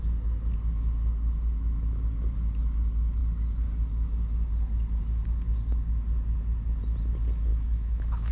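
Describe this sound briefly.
A steady low rumble with a low hum running through it, like an engine idling nearby, and a few faint clicks on top.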